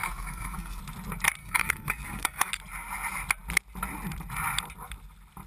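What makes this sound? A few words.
boat hull water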